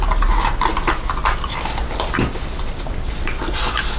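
Soft clicks and crinkles of a clear plastic dessert container being handled, with faint chewing. There is a sharper click about halfway through and another near the end.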